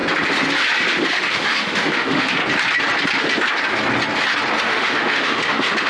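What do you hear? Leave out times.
Suzuki Ignis Sport rally car heard from inside the cabin at speed on a gravel road: the 1.5-litre four-cylinder engine running under a steady rush of tyre and gravel noise, with a constant patter of stones clicking against the underbody.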